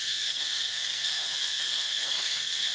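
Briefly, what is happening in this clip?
A steady, high-pitched insect chorus, droning without a break.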